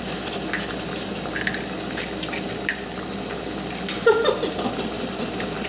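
Lumpia filling sizzling steadily in a pan, with a spoon clicking against a glass jar a few times as brown sugar is scooped out. A brief voice sound comes about four seconds in.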